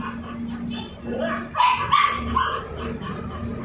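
A dog barking a few quick times about halfway through, over a steady low hum.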